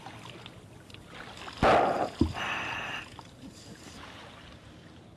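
River water splashing and sloshing around a diver moving along the bank, with one sharp, loud splash about one and a half seconds in, then a brief thump and a short trickle.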